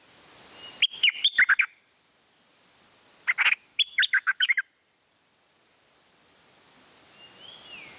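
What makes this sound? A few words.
songbird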